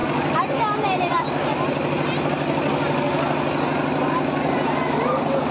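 A steady low droning hum with a fast even pulse, machine-like, under scattered crowd voices; it cuts off suddenly near the end.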